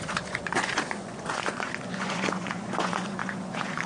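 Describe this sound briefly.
Footsteps crunching on gravel, with small irregular clicks of camera handling, over a faint steady low hum.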